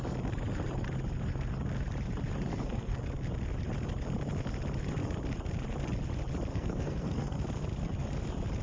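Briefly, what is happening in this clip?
Motorcycle cruising at steady speed, its engine a steady low note under heavy wind rushing over the microphone.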